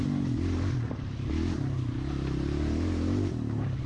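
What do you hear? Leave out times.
Yamaha Raptor 125 ATV's single-cylinder four-stroke engine running under way, its revs rising and falling in steps with throttle and gear changes.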